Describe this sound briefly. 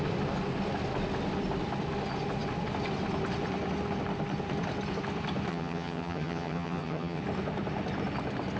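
Heavy diesel excavator engines running steadily, a constant low hum with a dense metallic clatter over it.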